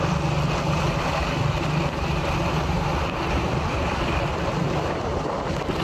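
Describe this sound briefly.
Wind rushing over the microphone of a moving motorcycle, with the motorcycle's engine running steadily underneath; the engine note strengthens and shifts a little several times.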